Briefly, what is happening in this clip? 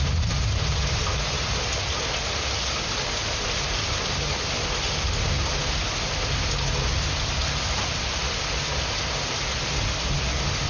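Moderate rain falling steadily, heard as an even hiss.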